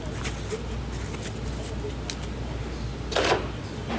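Baseball trading cards being handled: a few faint light ticks, then a brief louder double slide or rustle of card against card about three and a half seconds in.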